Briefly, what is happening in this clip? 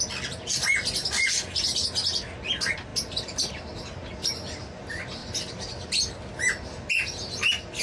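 Pet parrots, a parrotlet and an Amazon parrot, chirping and squawking in many short high calls.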